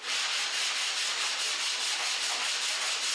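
Sandpaper on a hand sanding block scraping over hardened Bondo body filler on a car's steel quarter panel, in quick, even strokes several times a second, starting about a third of half a second in. The filler is being feathered out into the panel.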